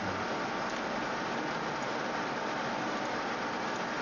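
Steady room noise, an even fan-like hiss, with a few faint clicks scattered through it.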